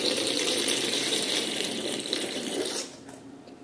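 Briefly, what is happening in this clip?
Drinking from a can.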